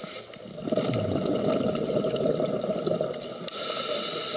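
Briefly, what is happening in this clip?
Scuba diver breathing through a regulator underwater: a short hissing inhale.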